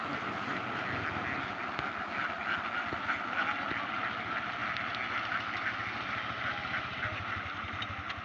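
A large flock of domestic ducks quacking together in a continuous dense chatter as they walk, with a low steady rumble underneath.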